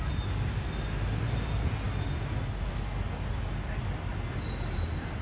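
City traffic heard from the open top deck of a moving double-decker bus: a steady low rumble of the bus and the cars and motorbikes around it.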